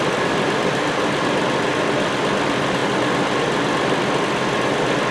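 Hyundai Sonata 3.3-litre V6 engine idling steadily.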